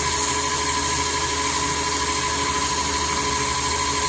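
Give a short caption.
A few sharp clicks.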